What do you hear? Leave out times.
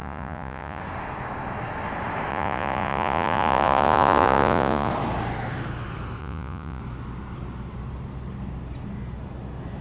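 Road traffic: a steady low engine hum.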